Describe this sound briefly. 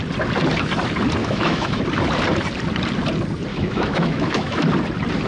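Wind buffeting the microphone and water rushing and splashing along the hull of a small plywood sailing skiff under way, coming in uneven surges.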